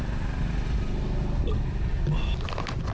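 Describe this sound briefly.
A motor vehicle engine running with a low, steady rumble.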